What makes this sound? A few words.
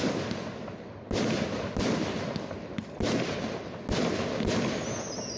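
fireworks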